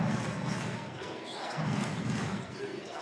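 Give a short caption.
Basketball arena during live play.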